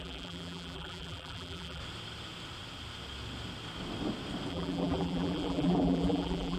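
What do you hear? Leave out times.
Thunder rolling in from a lightning storm.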